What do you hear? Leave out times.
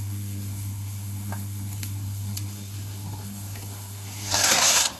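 Wooden spoon stirring chopped onions in a frying pan, with light scrapes and taps against the pan over a steady low hum.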